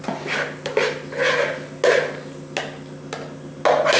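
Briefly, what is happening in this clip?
Plastic spatula scraping batter out of a plastic Tupperware bowl into a plastic Tupperware Crystal Wave microwave dish, with a run of short scrapes and hollow plastic knocks.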